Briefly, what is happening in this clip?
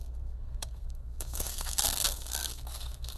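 Double-sided adhesive tape being pulled off its roll and pressed along a plastic laptop screen bezel, heard as irregular bursts of tearing and peeling noise over a steady low hum.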